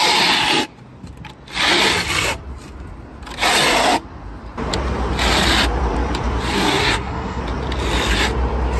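Steel plastering trowel scraping 1.5 mm silicone-enhanced top coat render flat across a wall in repeated sweeps, about seven strokes, each a short rasp. A low rumble runs underneath from about halfway.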